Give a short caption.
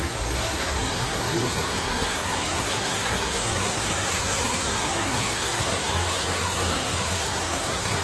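Small waterfall splashing steadily down rocks into a pool: an even, continuous rush of falling water.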